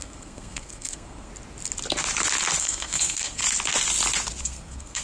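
Plastic powder stick-pack sachets crinkling as they are handled, in faint, irregular rustles that cluster from about two seconds in.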